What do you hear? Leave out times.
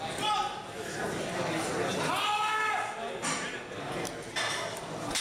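Men yelling encouragement at a lifter during a powerlifting squat attempt.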